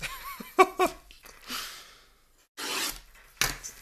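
A man's short laugh and a breathy exhale, then light knocks and rustles of hands handling a cardboard box on a table, with a sharp click near the end.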